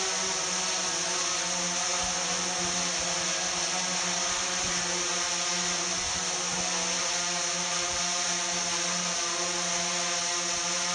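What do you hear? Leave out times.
DJI Phantom 3 Professional quadcopter hovering a little above the floor: its four propellers make a steady buzz of several fixed pitches over a hiss, holding level throughout.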